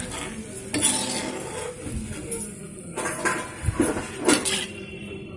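Stainless-steel slotted spoon scraping and clinking against a steel mixing bowl while chicken pieces and crisp fried onions are stirred together, with several sharp clinks spread through.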